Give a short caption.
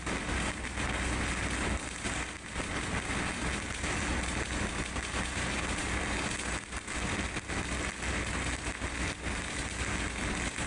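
MIG welding arc running on thick steel plate: a steady, dense crackling sizzle that carries on without a break.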